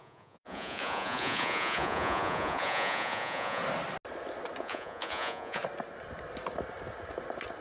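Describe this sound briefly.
Skateboard wheels rolling over concrete, with sharp clacks and knocks of the board popping and landing. The sound changes abruptly several times, from long loud rolling to quieter stretches with scattered clacks.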